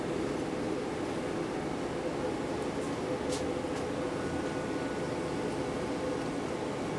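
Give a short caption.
Steady ventilation hum in a commercial kitchen, an even rush of air with a faint held tone, broken by a few faint clicks.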